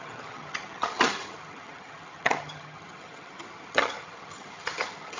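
Stainless steel tin and kitchen utensils clinking: about half a dozen short, sharp metal taps at irregular intervals while spice is sprinkled into the tin by hand.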